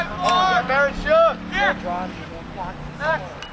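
Several people shouting short calls over one another, with a steady low hum underneath that stops a little before the end.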